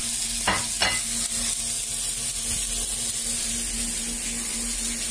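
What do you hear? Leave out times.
Rice and beef adobo frying in an aluminium pan: a steady sizzle, with a spatula stirring and scraping through it and now and then a clink or knock against the pan. A steady low hum runs underneath.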